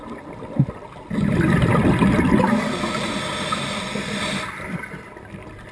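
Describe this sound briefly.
A scuba diver breathing through a regulator underwater.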